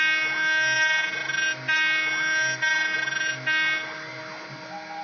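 CNC router spindle whining as a Magnate 796 thread-milling bit cuts threads into a wood nut. The whine drops out briefly about once a second, then fades to a quieter hiss about three and a half seconds in.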